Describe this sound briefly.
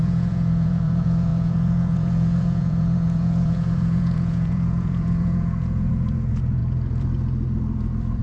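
Supercharged Jeep Grand Cherokee's 4.0 L straight-six running steadily at low revs, with a few light clicks and rustles over it.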